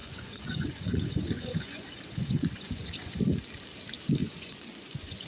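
Tea trickling in a thin stream from a samovar's tap into a glass mug as it fills.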